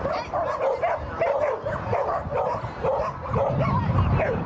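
A dog barking over and over in quick, high barks, about three a second without a pause.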